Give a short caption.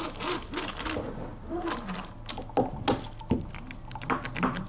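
Metal laminating roller and brush working resin into wet glass-fibre mat on timber.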